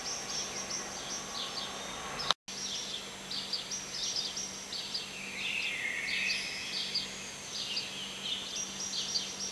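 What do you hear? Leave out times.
Dawn chorus of many small birds: a dense, continuous mix of high chirps and short falling calls, over a faint steady low hum.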